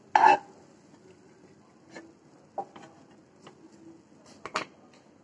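Wooden spatula knocking and scraping against a pan and a steel plate while fried onions are moved across: one sharp knock about half a second in, then a scatter of lighter clicks and taps.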